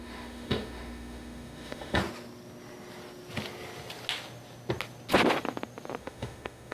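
A baby's hands slapping a hardwood floor and knocking at a wooden kitchen cabinet door as he pulls it open. There are a few separate knocks, the loudest about five seconds in, followed by a quick run of light taps and clatters.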